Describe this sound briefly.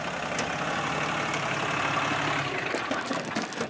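Pickup truck towing a large enclosed trailer pulling up, its engine running with tyre noise on gravel.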